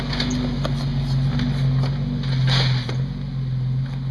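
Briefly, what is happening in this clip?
Toyota FJ Cruiser's 4.0-litre V6 running at low crawling speed, a steady low engine note that grows louder as the truck comes close and passes. Tyres crunch and click over gravel and dirt, loudest late on.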